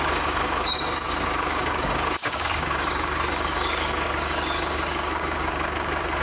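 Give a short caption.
Steady tractor engine running sound, even and unchanging.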